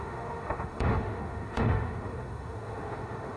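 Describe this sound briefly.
Fireworks display.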